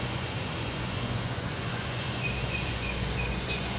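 Steady outdoor background noise with no speech, holding a low rumble that grows louder a little past halfway and drops away shortly before the end.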